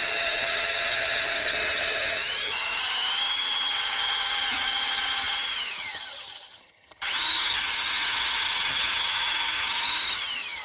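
Corded electric drill drilling holes in a fiberglass boat transom: a steady motor whine that winds down about five seconds in, starts again a second later, then ends with a short burst near the end.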